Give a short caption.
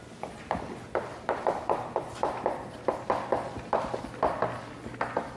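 Chalk tapping on a blackboard while words are written.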